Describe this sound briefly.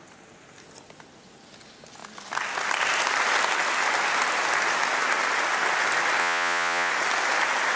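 Audience applauding.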